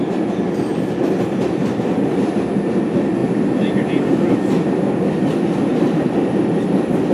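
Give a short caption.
Inside an R142 subway car running at speed: a steady rumble of wheels and track with scattered clicks, slowly growing louder.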